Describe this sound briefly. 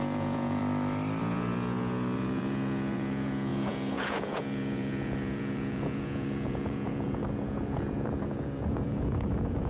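Honda Metro scooter's big-bore 81 cc four-stroke engine pulling at full throttle from a standing start.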